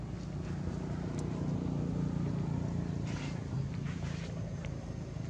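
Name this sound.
engine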